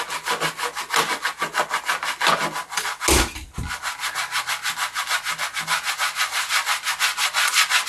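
Plastic Lego baseplate shaken rapidly back and forth on a table top, a fast even scraping rattle of plastic on the surface, with a few louder clacks of bricks knocking, the loudest a little before three and a half seconds in.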